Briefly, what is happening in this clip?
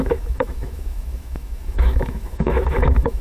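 Inline skate wheels rolling on pavement under a steady low wind rumble on the microphone, with a few louder bursts of noise.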